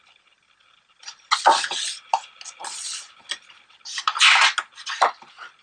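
Pages of a paper photo book being turned and pressed flat by hand: a run of short paper rustles and swishes in two clusters, the second the loudest.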